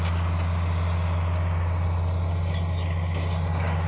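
Crawler bulldozer's diesel engine running at a loud, steady low drone as the machine works.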